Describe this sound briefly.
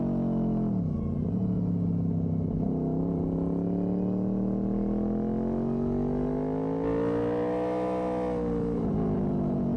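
Honda VFR800 Interceptor's V4 engine running through a Two Brothers Racing aftermarket exhaust, rising and falling in pitch as the bike accelerates and slows.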